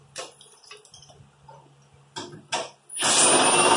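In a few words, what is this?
cordless drill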